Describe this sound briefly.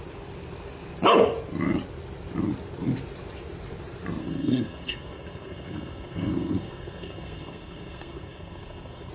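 Dog barking.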